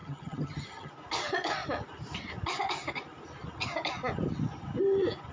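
A woman coughing on purpose: several harsh, forced coughs in short groups, about a second apart.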